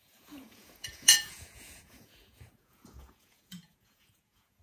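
Plates and cutlery clinking at a dinner table as meat is served onto plates: one sharp, ringing clink about a second in, then a few softer taps and knocks.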